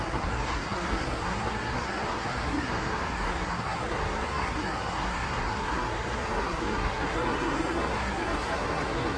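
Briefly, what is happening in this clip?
Steady city road-traffic noise, a continuous wash of passing vehicles with a faint hum.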